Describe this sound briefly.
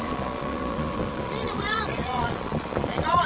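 Evinrude Intruder outboard motor running at speed over the hiss of the wake and wind on the microphone.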